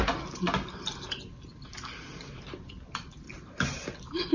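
Two people eating noodles: a few short slurping and chewing mouth sounds. A brief hum of voice comes near the end.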